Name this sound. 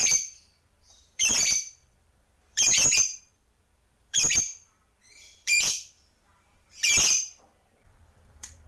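lovebird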